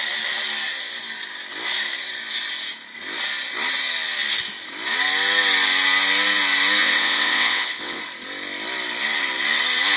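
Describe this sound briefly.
1955 Maico two-stroke single-cylinder motocross bike racing, heard from on board: the engine revs up and falls off again and again as it is ridden through the gears, over jumps and round turns.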